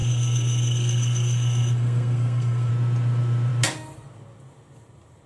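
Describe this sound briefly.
Metal lathe running with a steady low motor hum while the tool cuts an undercut behind the threads of a 1/4-20 stud.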